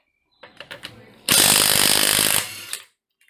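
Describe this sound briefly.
DeWalt 18V cordless impact wrench hammering loose a car wheel's lug nuts in four separate bursts.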